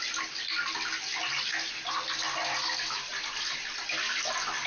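Handheld shower head spraying water onto a wet cat's fur in a bathtub: a steady rush of water, with two brief knocks about a second apart early on.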